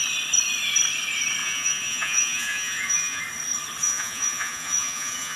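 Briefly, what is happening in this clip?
Outdoor ambience: a steady, high-pitched insect trill with birds singing in falling phrases.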